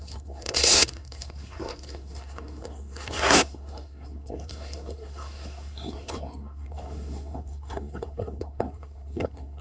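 A horse eating feed from a rubber feed bowl: steady, close chewing and crunching. Two louder rustling bursts, about a second in and about three and a half seconds in, come from its horse rug being handled and pulled off.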